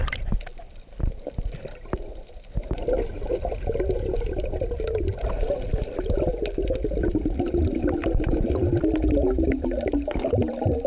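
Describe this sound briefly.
Underwater water noise picked up by a submerged camera: muffled gurgling and rushing water with many sharp clicks.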